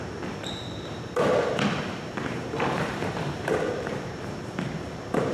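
Basketball thuds in an echoing gym, as the ball is passed, caught and shot. The sharp hits are loudest about a second in and come again roughly every second, each ringing briefly in the hall. There is a short high sneaker squeak just under half a second in.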